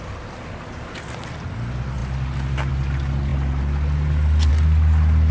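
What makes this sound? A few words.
engine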